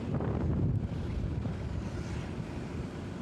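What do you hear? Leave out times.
Wind buffeting a phone's microphone: a steady low rumble.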